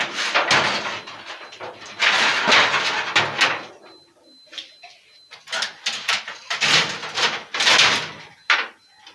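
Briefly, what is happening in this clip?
Rusty corrugated iron roofing sheets being lifted and laid over a fish-drying rack: metal sheets scraping and clattering in irregular spells, with sharp knocks among them.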